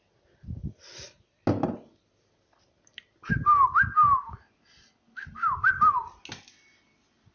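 A person whistling close by: two quick runs of about three short falling whistles, roughly a second apart, with a sharp knock about one and a half seconds in and soft handling thumps along with the whistles.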